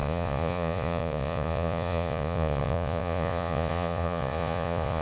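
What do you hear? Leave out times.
John Deere 8R tractor's six-cylinder diesel engine running steadily under load while it pulls a tillage implement through the ground, a constant low drone.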